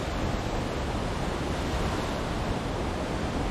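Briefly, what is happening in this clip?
Ocean surf washing and breaking on a rocky lava shoreline, a steady rushing sound with no separate crashes, and a low rumble of wind on the microphone underneath.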